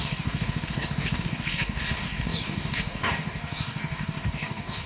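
A motorcycle engine running with an even, rapid pulse, fading as the bike rides away on a dirt track. A bird's short, falling whistles repeat about once a second over it.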